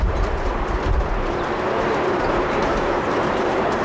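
A bird cooing over steady outdoor background noise, with a low rumble that fades away in the first second and a half.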